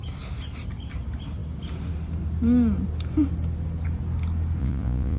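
Insects trilling steadily at a high pitch, with a short hummed "mmm" from a woman chewing durian about two and a half seconds in.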